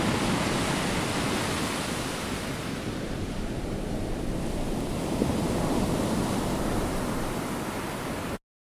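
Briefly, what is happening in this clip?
Ocean waves and surf.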